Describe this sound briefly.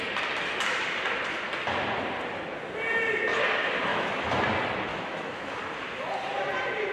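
Ice hockey play in an echoing arena.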